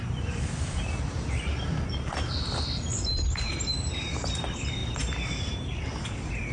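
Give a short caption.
Outdoor garden ambience: a steady low rumble with small birds chirping now and then.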